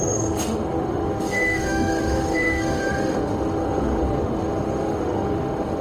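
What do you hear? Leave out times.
Diesel railcar's engine idling with a steady hum, heard inside the passenger cabin while the train stands still.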